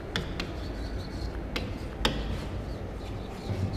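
Handwriting on a green writing board: a faint rubbing of the writing strokes with a few brief taps.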